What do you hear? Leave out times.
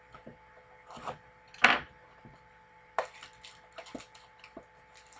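Plastic shrink wrap and trading-card pack wrappers crinkling and tearing, with irregular crackles and rustles of card handling over a faint steady hum.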